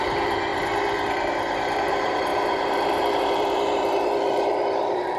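Steady, engine-like drone with an even hum, typical of the simulated diesel engine sound from a radio-controlled model truck's sound unit.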